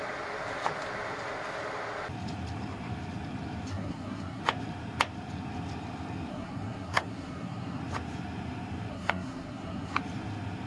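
Kitchen knife slicing through onion and then tomato, its blade tapping sharply on a plastic cutting board about once a second, over a steady low hum.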